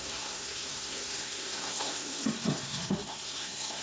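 Kitchen tap running steadily into the sink as a measuring cup is filled with water, with three quick knocks about halfway through.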